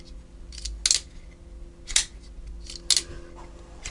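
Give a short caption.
Demko AD20.5 folding knife, fitted with aluminum scales, being snapped open and shut by hand.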